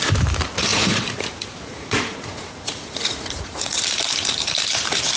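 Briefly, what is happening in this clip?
Foil wrappers of 2018 Panini Diamond Kings baseball card packs being torn open and crinkled in the hands, alongside the cards being handled. The crackling comes in irregular spurts with short pauses between them.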